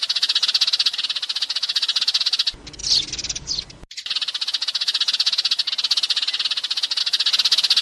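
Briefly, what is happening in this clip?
A flock of Eurasian tree sparrows chirping and chattering continuously in a dense chorus of flock-gathering calls.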